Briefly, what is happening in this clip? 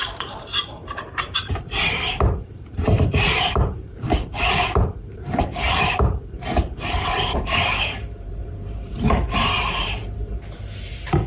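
A knife cutting raw chicken fillet on a wooden cutting board.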